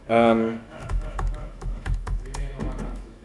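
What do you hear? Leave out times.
Typing on a laptop keyboard: a run of irregular keystrokes.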